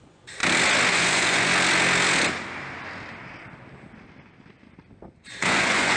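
Mk 15 Phalanx CIWS's 20 mm six-barrel rotary cannon firing two bursts of about two seconds each, each one unbroken sound rather than separate shots. The first starts about half a second in, the second about five and a half seconds in, with a fading echo between them.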